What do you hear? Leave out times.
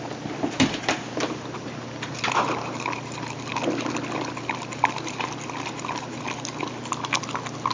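Dogs licking salad dressing out of a drinking glass.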